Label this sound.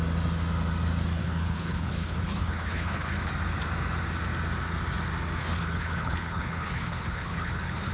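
combine harvester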